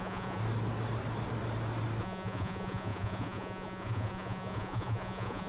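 A steady chorus of insects trilling high and evenly, with a low steady hum underneath.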